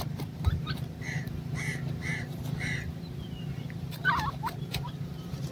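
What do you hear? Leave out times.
Young grey francolins (teetar) giving faint, soft calls.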